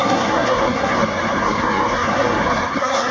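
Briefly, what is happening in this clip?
Cummins M11 inline-six diesel engine of a 1998 International Paystar 5000 mixer truck idling steadily, with a constant whine over the engine note.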